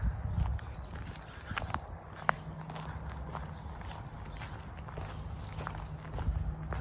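Footsteps walking through long grass and overgrown brush, with scattered light clicks and snaps, the sharpest about two and a half seconds in, over a low rumble.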